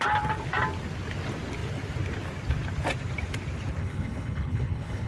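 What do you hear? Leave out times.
Steady low rumble of wind and sea water along a rocky shore.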